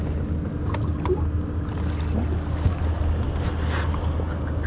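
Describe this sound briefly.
Steady wind on the microphone and water against a kayak hull, with a few faint knocks from gear.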